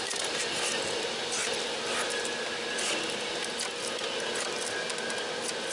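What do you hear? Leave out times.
Blue masking tape being peeled off a truck's bumper: faint, irregular short crackles and rips as it comes away.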